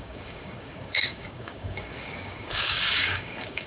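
Eyeshadow palette and makeup brush being handled: one sharp click about a second in, then a short hiss near three seconds in.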